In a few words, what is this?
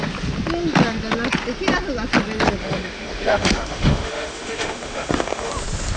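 voices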